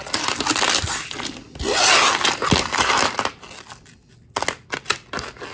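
Costume jewelry being handled: metal chains and beads rustling and clinking as a necklace is pulled out of a tangled pile, with two spells of rustling, a short lull after the middle, then a few separate clicks.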